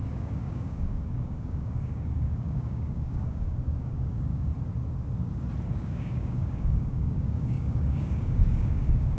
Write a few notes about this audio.
Evident in this recording, with mic placed directly on concrete mirror concave face, is a noticeable, resonant hum below 150Hz. Wind gusts on the cliffs were quite strong.